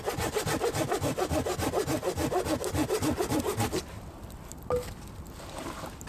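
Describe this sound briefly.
Hand saw cutting through a log in four bouts of quick back-and-forth strokes, with short pauses between them. A single sharp snap comes shortly before the last bout.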